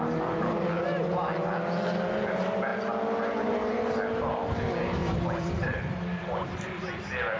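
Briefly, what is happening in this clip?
MG race car engine running hard as it passes.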